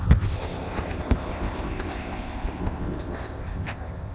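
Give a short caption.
Outdoor roadside noise on a phone recording.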